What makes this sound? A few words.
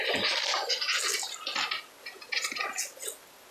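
felt-tip pen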